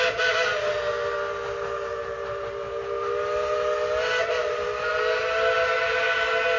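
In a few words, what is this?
steam whistle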